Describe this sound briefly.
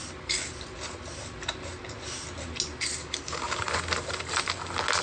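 Metal knife and fork sawing through a cooked steak on a wooden board, with irregular clicks and scrapes of the cutlery against the board.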